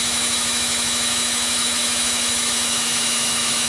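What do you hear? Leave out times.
Handheld power drill boring a hole through a small metal bracket held in a vise, to be tapped for a screw.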